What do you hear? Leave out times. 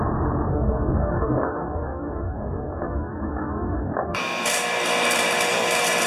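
Arc welding a steel foot onto a worn snowblower skid.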